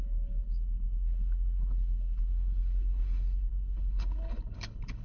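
Steady low rumble of a car driving, heard from inside the cabin, with a few light clicks about four to five seconds in.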